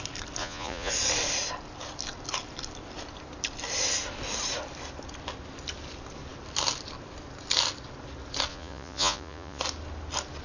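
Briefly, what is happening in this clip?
A person eating crunchy raw vegetables and salad, close to the microphone: repeated bites and crunching with mouth clicks, a few louder crunches along the way.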